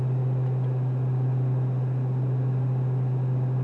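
Steady cockpit drone of a Beechcraft King Air 200's twin Pratt & Whitney PT6A turboprops in flight: a deep, constant propeller hum over an even rushing noise, unchanging throughout.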